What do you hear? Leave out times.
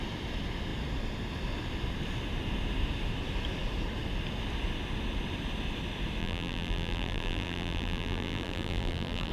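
Steady rushing of water pouring over a river spillway, mixed with low wind rumble on the microphone.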